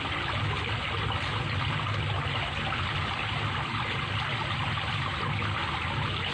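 Water trickling steadily into a small pond.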